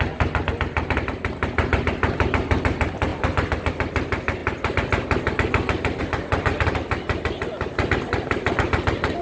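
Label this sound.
fireworks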